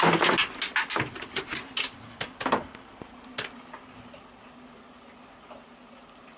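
A quick run of sharp knocks and clicks on wood inside a small boat cabin, thinning to a few scattered ticks after about a second and a half. In the second half only a faint steady hum remains.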